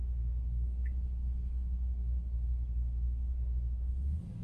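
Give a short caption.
HSV GTS Maloo's supercharged 6.2-litre V8 idling steadily at about 900 rpm, cold, just after start-up, heard from inside the cabin as a deep, even rumble.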